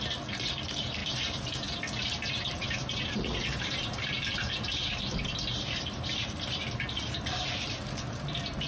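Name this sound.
frying oil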